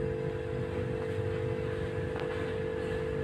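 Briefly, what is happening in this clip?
A steady hum at a constant pitch.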